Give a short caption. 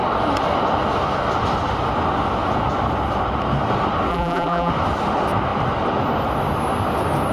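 TW6000 tram heard from inside as it runs along the track: steady rumble of wheels on rail with a low motor hum.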